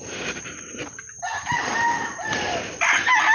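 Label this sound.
rooster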